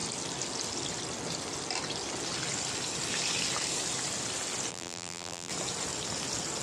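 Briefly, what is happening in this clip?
Battered chicken pieces frying in hot oil: a steady sizzle with scattered small crackles and pops.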